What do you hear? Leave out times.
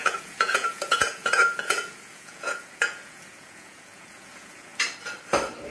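Onion-tomato masala sizzling in a frying pan while cooked chana dal is scraped and tipped into it from a metal pot: a metal spoon clinks and knocks against the pot.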